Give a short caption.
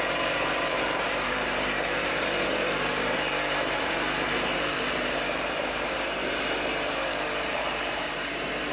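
Echo PB-2620 handheld leaf blower's two-stroke engine running after a cold start. It runs at higher revs.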